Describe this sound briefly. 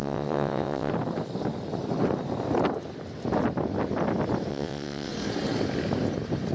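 Road traffic and wind rushing over the microphone of a camera carried on a moving bicycle.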